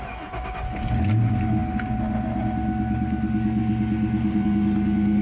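2004 Ford Mustang GT's 4.6-litre V8 cranking on the starter for about a second, catching with a brief rev flare, then settling into a steady cold-start idle, heard from inside the cabin.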